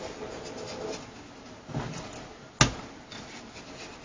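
Fingers pinching spice mix from a small ceramic bowl and rubbing it onto raw chicken breast fillets in a glass bowl: faint rubbing and scraping, with a small tap about two seconds in and a sharp click a little under three seconds in.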